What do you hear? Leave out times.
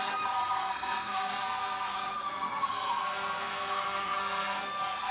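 Several emergency-vehicle sirens sounding at once, overlapping steady wails.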